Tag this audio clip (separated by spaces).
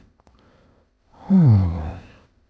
cheer comfort consolation human relief solace vocal voice wordless